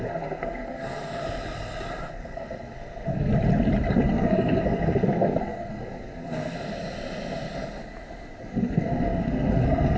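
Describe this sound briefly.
Scuba diver breathing through a regulator underwater: a short hissing inhale.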